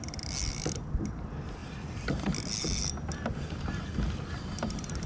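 Spinning reel being cranked against a hooked fish, its gears whirring and clicking, with four short high-pitched buzzing bursts.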